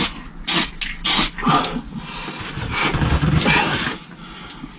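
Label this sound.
spray can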